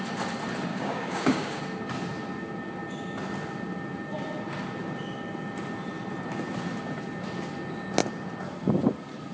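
Steady indoor room hum with a few steady tones underneath. A thud about one and a half seconds in as the man drops from the dip bars to the floor, then near the end a sharp click and a burst of rubbing as the phone is picked up by hand.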